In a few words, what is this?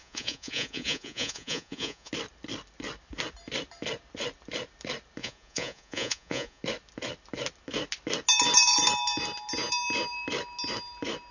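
rasp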